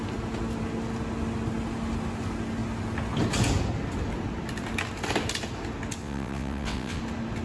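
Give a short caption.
Leach rear-loader garbage truck's packer blade crushing cardboard and wood demolition waste in the hopper.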